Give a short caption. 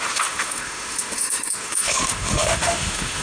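A ladle scraping and clinking against a clay pot in short, irregular strokes as chicken gravy is scooped out, over a steady background hiss.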